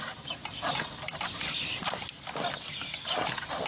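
Axial RR10 Bomber RC rock crawler working its way up a boulder: the electric motor and geared drivetrain whir in short irregular bursts under load as the tires scrabble on the rock, with two sharp clicks about two seconds in.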